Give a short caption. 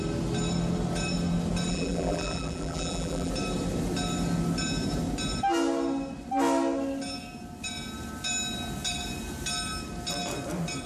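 Diesel locomotive of the Santa Cruz Big Trees & Pacific Railway running slowly past a street crossing.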